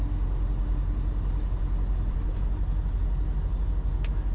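Inside a semi truck's cab at highway speed: the diesel engine's steady drone under road rumble, with a single light click about four seconds in.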